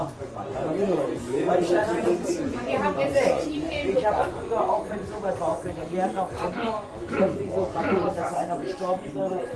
Essen-Karnap, Deutschland - alt carnap
alt carnap, karnaper str. 112, 45329 essen
Essen, Germany